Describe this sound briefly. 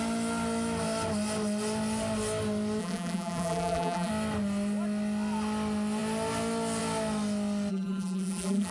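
Car engine held at high, nearly steady revs while the tyres spin and squeal on pavement in a burnout.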